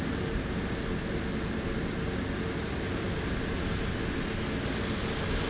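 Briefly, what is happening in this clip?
Steady low hum of an idling fire engine's motor, unchanging throughout.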